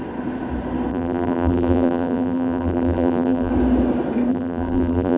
Sound effects > Vehicles
Tram passing by at moderate speed (30 kph zone) on a track embedded in asphalt. Recorded in Tampere, Finland, in December 2025 in a wet weather with mild wind. May contain slight background noises from wind, my clothes and surrounding city. Recorded using a Samsung Galaxy A52s 5G. Recorded for a university course project.